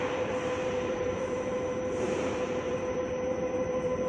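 CNC lathe turning a steel shaft held in its spinning three-jaw chuck: steady machine noise with a steady whine, and a higher hiss that swells and fades a few times.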